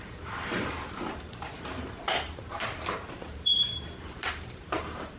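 Soft rustling, then a string of about six sharp plastic clicks and snaps from a small black accessory being handled and unpacked, with one brief high ping a little before the middle.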